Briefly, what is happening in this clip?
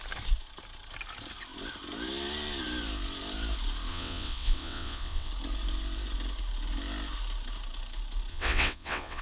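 Dirt bike engine revving up and down in several rising and falling swells at low, trail-riding speed, over a steady low rumble. Sharp knocks and slaps from brush striking the bike come through.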